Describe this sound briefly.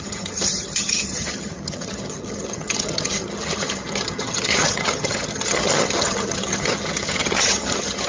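Plastic parcel packaging crinkling and rustling as it is handled and opened, with irregular sharp crackles.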